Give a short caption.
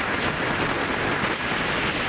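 Steady rush of wind and propeller noise on a radio-controlled plane's onboard camera in flight.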